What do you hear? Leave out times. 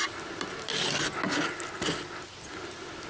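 A knife scraping and clicking against a pan and its pastry, in irregular strokes.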